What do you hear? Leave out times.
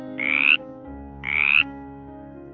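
Frogs calling.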